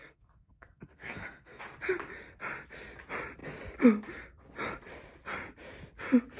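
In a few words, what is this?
breathing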